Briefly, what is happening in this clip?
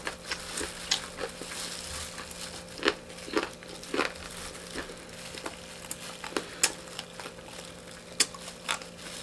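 Close-miked eating sounds of fried chicken being chewed: a run of irregular small crunches, lip smacks and mouth clicks, with some rustle of a plastic food-handling glove.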